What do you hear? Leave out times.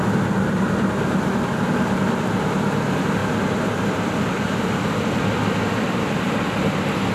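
Palesse GS812 combine harvester running steadily while cutting and threshing wheat: a continuous engine-and-machinery noise with a faint steady whine over it.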